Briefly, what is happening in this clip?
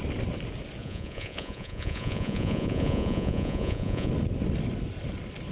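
Rumble and rattle of a mountain bike rolling fast down a dirt forest trail, mixed with wind rushing over a helmet camera's microphone, rising and falling in waves with a couple of quieter dips.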